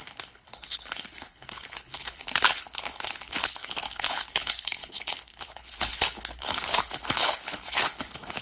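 Foil wrapper of a Panini Prizm football card pack being torn open and peeled back by hand: dense, continuous crinkling and crackling of the foil.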